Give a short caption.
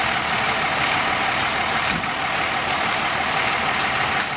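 Fire engine running steadily at the scene, a dense engine noise with a constant high whine over it, as its pump supplies a hose line.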